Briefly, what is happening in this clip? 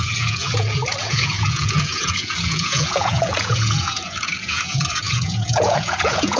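Water sloshing and splashing steadily as someone wades through shallow pond water.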